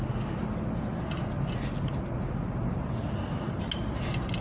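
Clear plastic model-kit parts handled and turned over in the fingers, rubbing lightly, with one sharp click about four seconds in and a few smaller clicks just after.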